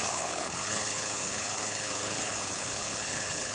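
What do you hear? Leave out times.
Husqvarna two-stroke chainsaw running steadily, its engine pitch wavering slightly with the throttle.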